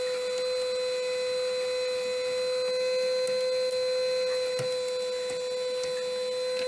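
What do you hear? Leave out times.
Steady electrical whine at one pitch from an idle home-built 3D printer, with a few faint clicks as printed plastic parts are pried off its bed.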